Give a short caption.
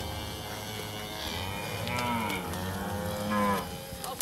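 A pen of cattle mooing and bawling, several animals calling over one another at once.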